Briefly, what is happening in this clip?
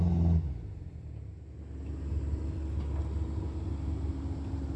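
Rock clattering as a Komatsu excavator's bucket dumps it into a steel dump truck bed.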